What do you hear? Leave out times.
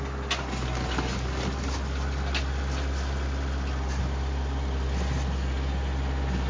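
Kioti compact tractor's diesel engine running steadily as its front-loader bucket crushes a rotted wooden shed.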